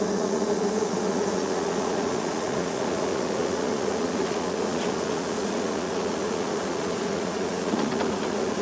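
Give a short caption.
Volvo EC380E crawler excavator's diesel engine running with a steady drone as it swings and loads soil into a tipper truck, the tone easing and returning as the load changes.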